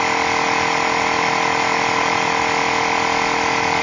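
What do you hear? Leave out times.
AirHawk cordless handheld air compressor running steadily at an even pitch while pumping a car tyre up from about 28.5 psi through its screw-on valve connector.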